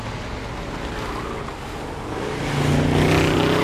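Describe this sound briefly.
Movie chase sound mix of cars and a heavy truck driving fast through city streets, engines running with tyres skidding.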